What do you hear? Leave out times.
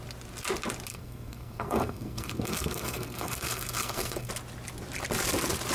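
Plastic packaging, bubble wrap and a clear plastic bag, crinkling and crackling in irregular bursts as a bubble-wrapped circuit board is handled and unwrapped.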